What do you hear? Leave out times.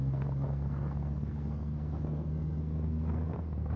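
Car engine running steadily, heard inside the cabin.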